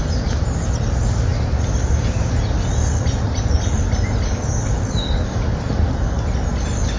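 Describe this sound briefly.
Outdoor field ambience: a steady low rumble of wind on the microphone, with faint, scattered bird chirps.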